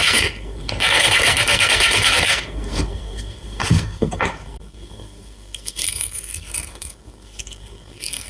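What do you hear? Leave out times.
Hacksaw blade cutting through blue PVC pipe with rapid back-and-forth strokes. After a pause.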